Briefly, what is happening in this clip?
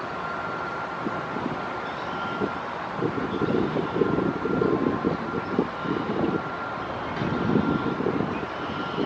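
Wind gusting on the microphone over the steady rumble of road traffic.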